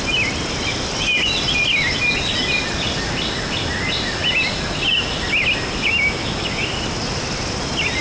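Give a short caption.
Songbirds singing in short, quick chirping phrases, one after another, over a steady high-pitched insect buzz and a hiss of background noise.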